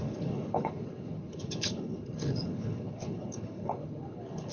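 A knife slicing fresh ginger on a ceramic plate: faint, scattered clicks and light taps of the blade against the plate.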